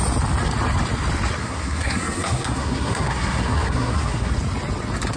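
Steady low rumble of a boat's four outboard motors running, with water churning around the stern.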